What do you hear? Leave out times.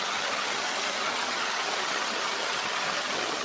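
Kubota ER470 combine harvester working close by, cutting and threshing lodged rice: loud, steady machine noise with no let-up.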